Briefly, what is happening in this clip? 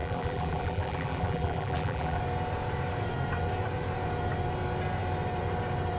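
John Deere 8270R tractor's six-cylinder diesel engine running steadily under load while it pulls a subsoiler, first as a low drone inside the cab.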